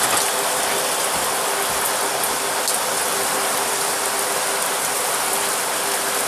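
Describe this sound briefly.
Steady rain falling on a wet tarmac drive and lawn: an even hiss with scattered sharp ticks of single drops striking close by.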